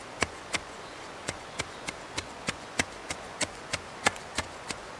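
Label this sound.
grass tearing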